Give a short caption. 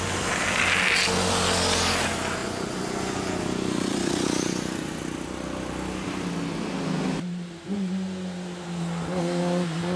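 Sport motorcycles accelerating through a bend one after another, their engines revving up and down through gear changes. One of them is a Kawasaki ZX-10R with its inline-four engine.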